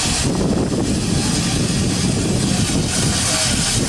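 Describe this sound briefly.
GWR steam locomotive standing at rest, giving off a steady loud roar of escaping steam.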